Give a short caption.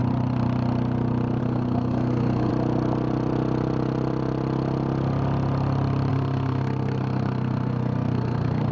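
Husqvarna 701 Supermoto's single-cylinder engine running at a steady cruise through a Wings exhaust fitted with a large dB killer, its pitch drifting gently up and down with small throttle changes.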